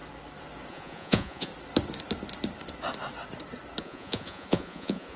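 Irregular sharp taps and light knocks, a dozen or so, starting about a second in, over a faint steady background hum.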